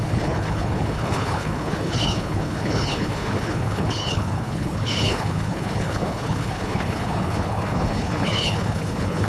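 A boat's motor runs with a steady low rumble and wind on the microphone, while a bird gives a short high mewing call five times: four at about one-second spacing, then one more near the end.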